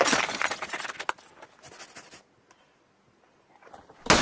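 Rapid scraping of a nail file against a leather boot, many quick strokes for about two seconds, then a pause. A louder scraping rustle starts near the end.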